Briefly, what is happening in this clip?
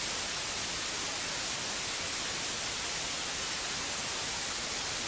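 Television static: a steady, even hiss of white noise that switches on abruptly.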